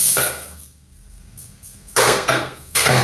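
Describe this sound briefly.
Handling noise of bonsai wire being pulled and worked against the branches.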